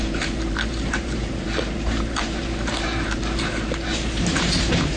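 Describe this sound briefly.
A person chewing and biting into spicy triangle-bone cartilage close to the microphone, with many small, sharp crunchy clicks. A steady low hum runs underneath.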